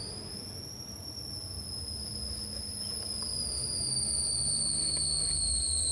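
A high-pitched whistling tone that sags in pitch early on and then slides slowly lower, over a low rumble that grows louder near the end.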